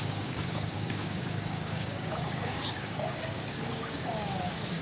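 Steady, high-pitched chirring of insects in the undergrowth.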